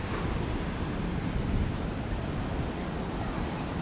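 Strong wind rumbling across the microphone over a steady rush of sea surf.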